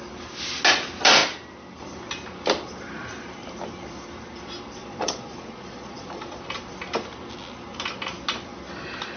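Scattered metallic clinks and knocks of hand tools and metal parts being handled. The loudest are two sharp knocks close together about half a second in, followed by lighter single clicks every couple of seconds.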